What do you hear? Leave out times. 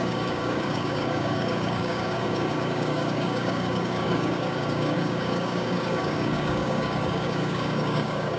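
Benchtop mini mill running steadily, drilling a hole in a metal part with a bit held in its drill chuck.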